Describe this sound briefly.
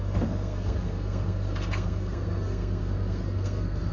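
Ice cubes and metal tongs clinking against a ceramic mug, with scattered clinks and clatter of crockery over a steady low machine hum.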